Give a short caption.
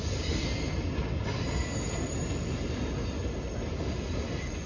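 Freight cars of a slow train rolling past.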